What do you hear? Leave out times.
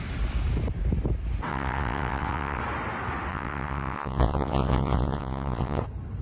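Wind on the microphone and a vehicle driving through slush and floodwater.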